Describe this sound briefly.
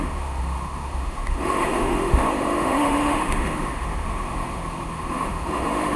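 GasGas dirt bike engine revving up and down in repeated bursts as it is ridden along a bumpy trail, with a few sharp knocks over the run.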